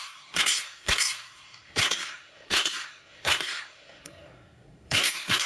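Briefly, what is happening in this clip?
AR-15 rifle fired at steel targets.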